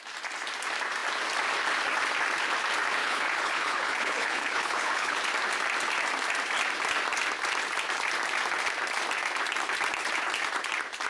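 A roomful of seated people applauding, a dense steady clapping that swells in quickly at the start and dies away at the end.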